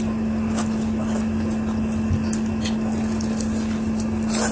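Chewing and small eating noises: light wet clicks and ticks of mouths and chopsticks on food, with a single knock about two seconds in, over a steady low hum.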